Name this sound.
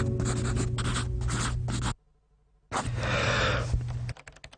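pen writing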